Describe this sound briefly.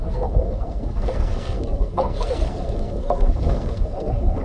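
Wind buffeting the microphone over small waves lapping against a small fishing boat's hull, a steady low rumble with a few light knocks on the boat.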